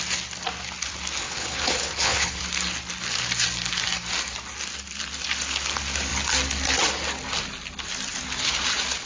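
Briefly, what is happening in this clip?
Clear plastic foil bag crinkling and crackling as it is pulled open and a backpack is worked out of it.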